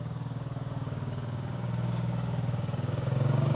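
Small motorcycle engine running at a low, steady speed, growing louder over the last second or so.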